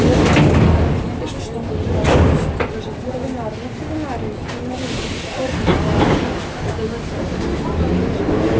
Metro. from north-west to center, Moscow, Russia - Station. Escalators, more trains far away that still sound close. Exit
After a few stops of which the distance is about 5 minutes, FULL SPEED, we reach one of the incredilbly grand and impressively decorated stations and leave the train. nonstop you hear new trains arriving and leaving while we are taking the endless escalator up to the daylight.